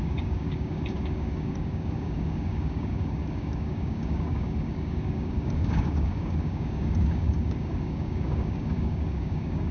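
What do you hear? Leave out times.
Volvo FH 500 truck's 13-litre six-cylinder diesel engine running steadily under way, with a constant rumble of engine and road noise.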